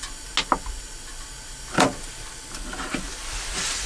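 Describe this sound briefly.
Buttons on a Jackery Explorer 2000 Pro portable power station clicking as a finger presses them.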